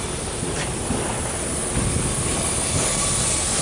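Steady outdoor noise, a low rumble with a high hiss, slowly growing louder.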